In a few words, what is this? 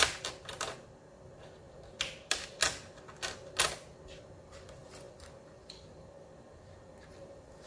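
coins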